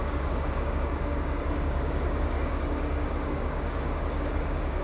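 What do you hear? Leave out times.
Heavy diesel engine of a truck-mounted drum wood chipper running steadily.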